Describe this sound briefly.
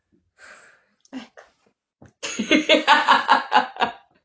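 A woman laughing.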